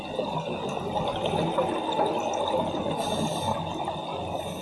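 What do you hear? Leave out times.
Scuba diver breathing underwater: a continuous rumble and gurgle of exhaled bubbles.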